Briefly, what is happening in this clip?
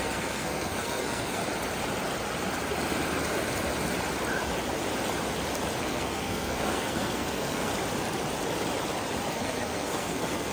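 Shallow mountain river rushing steadily over rocks and small rapids.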